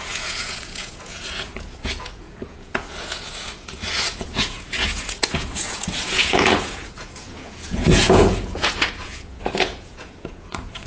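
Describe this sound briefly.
Fabric and paper pattern pieces being handled and crinkled on a cutting table, with small clicks and knocks from tools being picked up and set down.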